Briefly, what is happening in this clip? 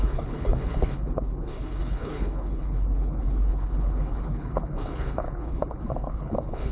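Car interior and road noise heard through a dashcam microphone while driving slowly on a rough village road: a steady low rumble.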